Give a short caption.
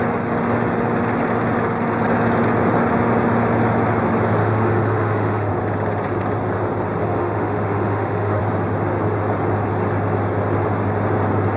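Machinery running steadily.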